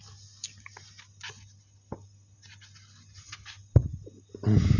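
Handling noise as a hardcover comic book is turned over: light scratches and rubs, a sharp thump about four seconds in, then a louder rubbing noise near the end.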